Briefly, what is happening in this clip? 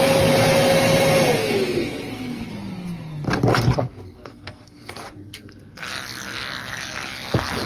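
Electric clippers shaving the pile of a tufted rug.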